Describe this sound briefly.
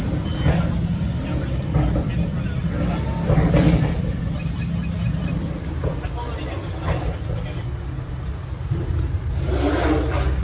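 A sports car's engine running with a low, steady rumble.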